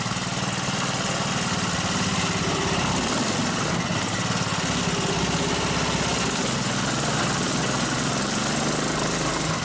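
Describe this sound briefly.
Small petrol engine of a homemade snow vehicle running steadily, heard close up, with no big changes in speed.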